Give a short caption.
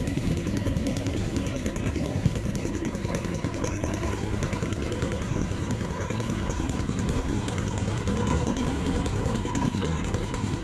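A wooden riverboat's engine running steadily under way, with a fast, even beat, on a test run after the boat's restoration.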